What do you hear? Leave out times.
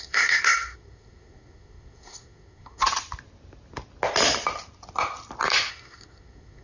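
Small plastic slime containers being handled.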